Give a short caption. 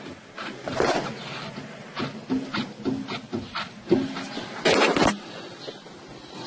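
An engine running at a steady idle with an even hum.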